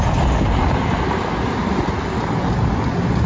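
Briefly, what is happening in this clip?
Wind buffeting the microphone of a camera carried on a moving bicycle, a steady fluttering rumble, with street traffic noise underneath.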